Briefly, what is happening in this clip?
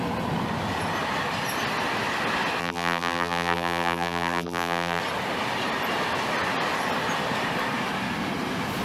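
Freight locomotive horn sounded as a driver's greeting.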